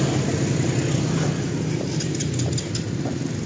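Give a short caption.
A steady low engine rumble that runs on without a break.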